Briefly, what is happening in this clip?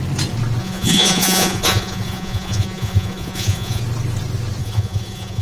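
Water poured into a metal kadai of masala-coated chicken, with a metal spatula knocking against the pan.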